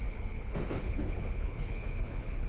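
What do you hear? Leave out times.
Seibu 2000 series electric train heard from inside the car.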